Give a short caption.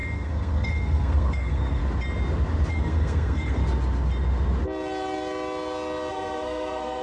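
BNSF diesel locomotive air horn blowing a chord of several notes in repeated blasts: one long.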